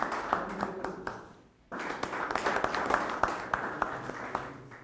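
A small audience clapping, in two rounds: the first dies away about one and a half seconds in, and the second starts sharply about two seconds in and tapers off near the end.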